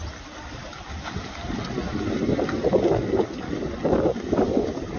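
Freestyle swimmers splashing as they race past, the splashing getting louder from about two seconds in, over wind buffeting the microphone.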